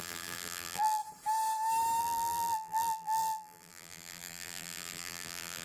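Antique steam whistle on a vertical steam boiler blown four times: a short toot, a long blast, then two quick short toots, one steady clear tone. A steady hiss of steam runs before and after the blasts.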